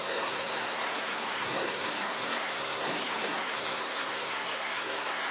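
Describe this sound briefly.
Steady rushing of running water, even and unbroken, with a thin high hiss above it.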